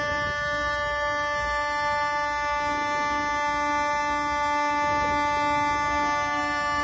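A ship's horn sounding one long, unbroken blast over a low rumble of wind and water.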